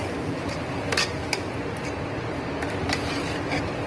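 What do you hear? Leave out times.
Metal spoon stirring a thick stew in a stainless steel pot, scraping and clinking irregularly against the pot's side and bottom.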